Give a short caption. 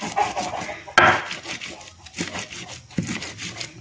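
Raw chilies and salt being pounded and ground by hand on a stone grinder (stone pestle on stone mortar).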